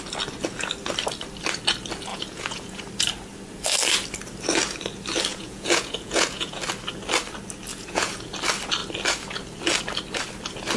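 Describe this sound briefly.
Close-miked eating sounds: irregular crunching bites and wet chewing of papaya salad with raw shrimp and raw round Thai eggplant, with a few louder crunches.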